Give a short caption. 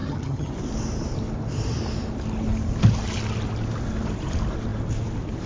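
Water lapping against a Hobie Passport 12.0 kayak hull on the sea, with wind on the microphone.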